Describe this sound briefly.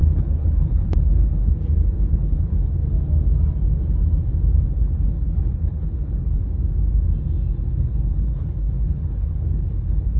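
Steady low road rumble of a car driving in traffic, heard from inside the cabin.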